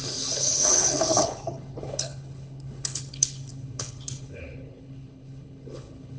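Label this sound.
breathing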